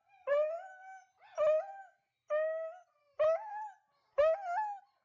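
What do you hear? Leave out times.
Hound dog baying.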